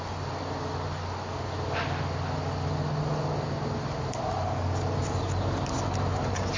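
Steady low hum in the background. Near the end, the paper of a picture book rustles briefly as its page is turned.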